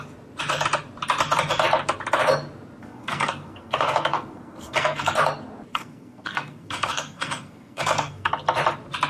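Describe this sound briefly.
Typing on a split ergonomic computer keyboard: bursts of rapid keystrokes with short pauses between them.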